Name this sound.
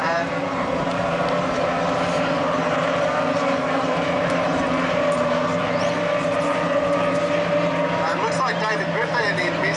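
motorboat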